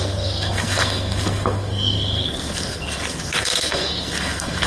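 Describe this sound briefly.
Ratchet wrench clicking as an oil filter is being unscrewed: a few single clicks.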